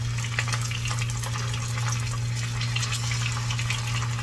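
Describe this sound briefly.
Galunggong (round scad) frying in hot oil in a frying pan: steady sizzling with many small crackles and pops, starting as the fish go in, over a steady low hum.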